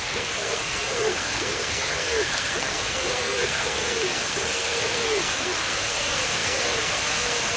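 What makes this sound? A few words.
bird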